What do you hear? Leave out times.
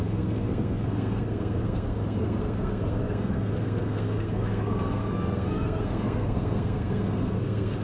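Miniature ride-on train running steadily along its track, its motor giving an even, unchanging hum.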